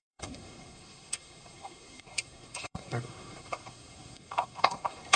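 Small Phillips screwdriver clicking and scraping on the base screws of a Canon HV30 camcorder as they are undone: scattered faint clicks, with a quick cluster of several near the end.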